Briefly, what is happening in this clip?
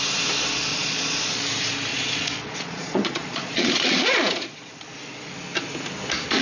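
A power tool fitted with a Torx bit runs the transmission case bolts out one after another.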